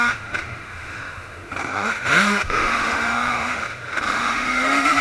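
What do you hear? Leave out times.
Yamaha YZ85's 85cc two-stroke single-cylinder engine being ridden hard on a motocross track, revving up through the gears, its pitch climbing and dropping back again and again as the throttle is opened and chopped.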